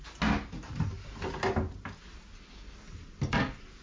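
Kitchen cabinet doors knocking shut: several sharp knocks, the loudest about half a second in and another near the end, with smaller ones between.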